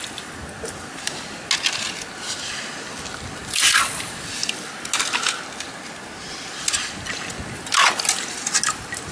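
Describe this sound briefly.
Hands working in a shallow muddy pool, filling a clear plastic bag with water: irregular splashes, drips and crinkles of plastic.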